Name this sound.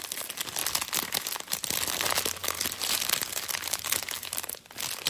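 snack wrapper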